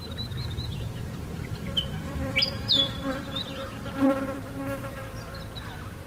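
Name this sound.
bird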